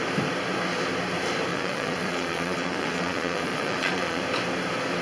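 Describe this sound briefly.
Steady background hiss with a few faint, scattered clicks of a knife against a cutting board as it cuts the skin off a prickly pear cactus pad.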